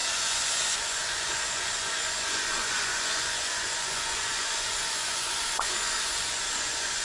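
Handheld hair dryer blowing steadily, with a single short, sharp click about five and a half seconds in.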